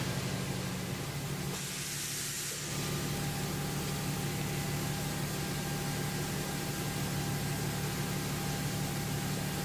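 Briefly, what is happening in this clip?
Steady hum and hiss of a powered-up CNC turning center, with its low drone joined by a faint higher whine.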